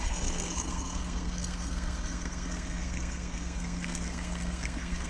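Black grape juice poured in a steady stream into a glass mug, filling it up.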